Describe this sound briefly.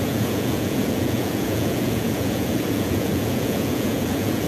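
Steady rushing of a small waterfall and rapids pouring into a river pool, an even, unbroken noise.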